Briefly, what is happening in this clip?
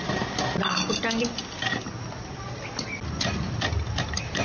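Puffed lotus seeds (makhana) frying in ghee in a kadhai, stirred with a metal spoon, a steady sizzle.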